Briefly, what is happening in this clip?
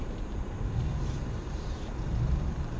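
Chevrolet ZR2 pickup's engine running as the truck drives over a rough dirt trail, heard inside the cab as a low rumble whose pitch rises and falls.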